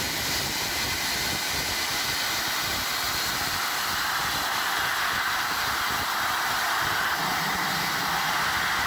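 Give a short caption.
Wet abrasive blasting nozzle spraying a water-and-grit mix under compressed air against rusty steel, stripping it to bare metal: a steady, loud hiss.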